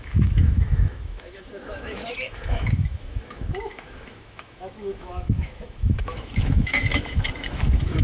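Wind buffeting the microphone in irregular gusts of low rumble, with faint voices and a run of sharp clicks in the last few seconds.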